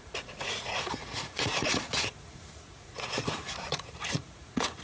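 Cardboard packaging handling: a mobile hotspot being lifted out of its cardboard box insert, with scraping, rustling and a few sharp clicks and knocks, the loudest about one and a half seconds in and another about four and a half seconds in.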